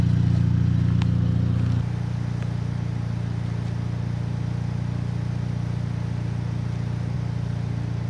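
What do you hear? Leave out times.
Idling engine of a turbo-swapped (IS20) Volkswagen MK6 Jetta GLI: a 2.0-litre turbo four running steadily at idle.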